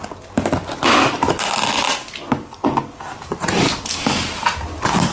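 Packing tape on a cardboard box being slit with a small knife blade and pulled away: irregular scraping, crackling and tearing, loudest in a rip about a second in that lasts about a second.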